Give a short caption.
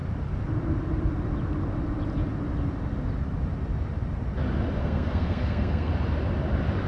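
Steady low drone of a pushing tug's 240 hp Detroit diesel engine.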